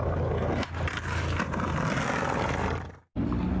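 Skateboard riding on concrete: a steady noise of wheels on the ground, with a short dip about a second in, fading out after about three seconds. A man then starts speaking over steady street noise.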